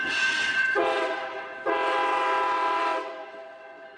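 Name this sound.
train horn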